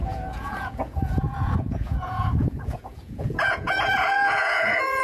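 Rhode Island Red chickens clucking in short calls, then a rooster crows once about three and a half seconds in, a long loud cock-a-doodle-doo of nearly two seconds that falls in pitch at the end.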